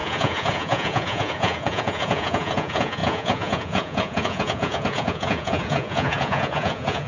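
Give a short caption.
Hydraulic rock breakers on large crawler excavators hammering hard rock in rapid repeated blows, over the steady running of the excavators' diesel engines.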